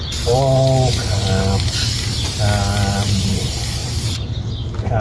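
Aerosol spray paint can hissing as paint is sprayed. The spray stops for about a second near the end, then starts again. Two brief pitched sounds, from a source that cannot be told, come through over the hiss.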